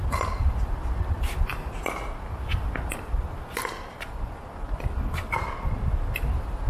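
Pickleball paddles striking the plastic ball: sharp pops at irregular intervals, some loud and some faint, over a steady low rumble.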